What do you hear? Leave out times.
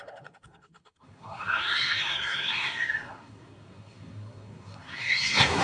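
Two domestic cats in a standoff.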